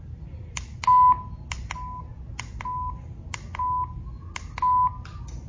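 Handheld talking pen's volume buttons clicking, each press answered by a short single-tone beep from the pen's speaker confirming the volume step; five beeps in all, dropping in loudness and then getting louder again.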